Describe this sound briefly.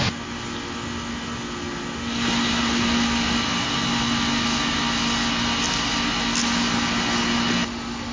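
A steady low hum with faint high steady tones over it, stepping down and back up in level a few times.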